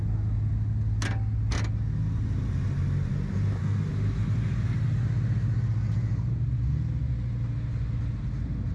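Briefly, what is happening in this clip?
A Jeep's engine running steadily at low crawling speed over slickrock, a constant low drone.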